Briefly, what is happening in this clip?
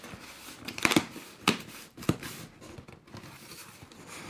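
Corrugated cardboard box lid being worked open by hand, the flap scraping and crackling as it is pulled free of the cut tape, with a few sharper cracks.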